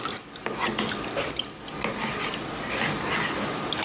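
Molasses and water dripping and sloshing as a metal measuring cup is stirred and scraped in a mixing bowl, with many small irregular clicks and ticks.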